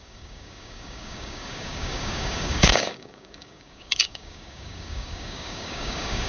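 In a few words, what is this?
revolver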